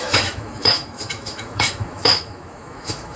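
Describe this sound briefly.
Kitchen knife cutting plums on a plastic cutting board: irregular sharp knocks as the blade strikes the board, coming in quick clusters with short pauses between them.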